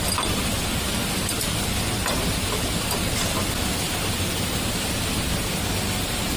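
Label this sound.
background noise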